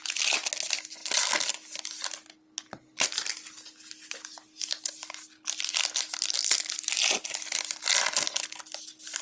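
Foil wrappers of Panini Illusions football card packs being torn open and crinkled by hand, in several bouts of tearing and rustling a second or two long with short pauses between.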